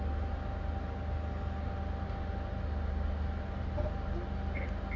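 Norwegian Dawn cruise ship's engines and machinery running: a steady low drone with a faint constant whine above it. A few faint short chirps come near the end.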